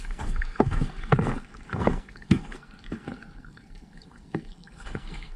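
Footsteps of a person walking on a trail, about two steps a second, growing fewer and fainter in the second half.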